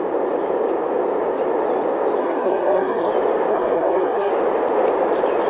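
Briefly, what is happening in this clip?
Freight train hauled by a Dr16 diesel locomotive approaching, its engine and wheel noise growing steadily louder.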